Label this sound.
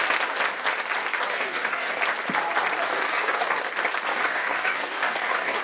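applause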